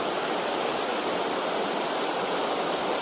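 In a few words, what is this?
weir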